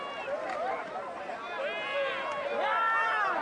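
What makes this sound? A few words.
crowd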